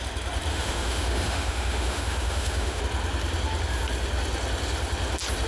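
Low, steady engine rumble, with a single sharp click near the end.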